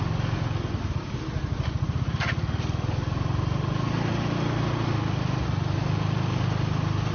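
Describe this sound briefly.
Street traffic: motorbike and car engines running steadily as they pass.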